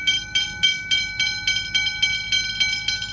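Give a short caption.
Railway level crossing warning bell ringing with a fast, even beat, over the low rumble of an approaching train.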